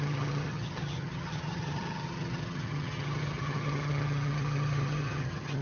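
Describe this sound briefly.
A motorcycle running at road speed, with a steady low engine drone and wind rushing over the microphone.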